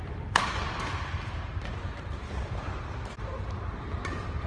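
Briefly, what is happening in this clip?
Badminton rally: sharp racket strikes on a shuttlecock with a short echo.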